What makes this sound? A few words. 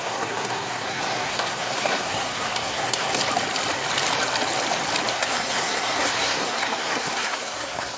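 water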